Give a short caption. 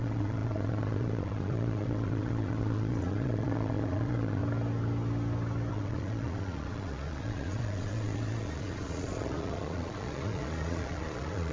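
Bell 412EP twin-turbine helicopter at full rotor speed, a steady hum of rotor and turbine tones.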